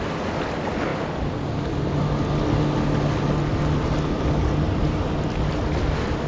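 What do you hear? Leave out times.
Yamaha outboard motors on center-console boats running at speed through rough inlet water, a steady engine drone over splashing water and wind.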